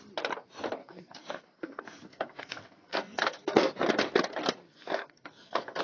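Knife scraping the charred, singed skin of a pig carcass in quick, irregular strokes, several each second, to clean it.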